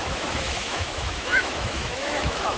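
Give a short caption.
River rapids rushing and splashing around a wooden river boat, with wind buffeting the microphone.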